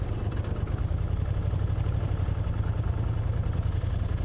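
Moto Guzzi motorcycle's transverse V-twin engine running steadily at low speed, an even low throb.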